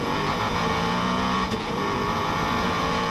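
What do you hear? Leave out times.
Koenigsegg Agera RS twin-turbo V8 heard inside the cabin, accelerating flat out from a standstill. The pitch climbs and drops back at each upshift, the shifts coming further apart as speed builds.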